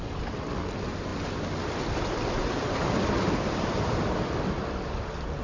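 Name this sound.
ocean waves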